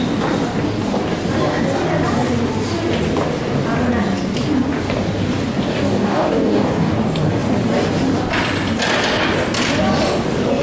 Inside of the main building of Hasedera building. You can hear tourists and children talking, as well as coins being thrown inside the prayer chest. Recorded with Zoom H2n
Kanagawa-ken, Japan